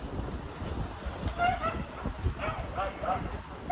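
A small dog yapping: a run of short, high barks starting about one and a half seconds in and repeating several times. Low street and traffic rumble runs underneath.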